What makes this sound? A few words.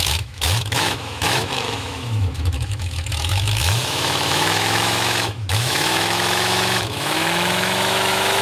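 truck engine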